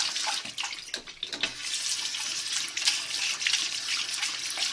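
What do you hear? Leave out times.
Bathroom sink faucet running, the water splashing as a dog drinks from the stream.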